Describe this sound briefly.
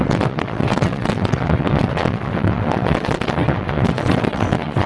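Aerial fireworks display.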